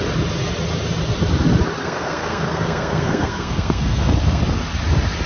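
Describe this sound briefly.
Small boat's motor running steadily under way, with a constant rushing hiss over its low hum.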